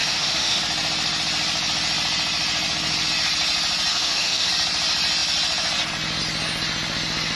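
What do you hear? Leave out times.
Belt-driven table circular saw, powered by a stationary engine, ripping waru logs into slabs. The engine and spinning blade give a steady hum throughout, and a higher hissing cut noise swells and fades several times as the blade goes into the wood and comes out.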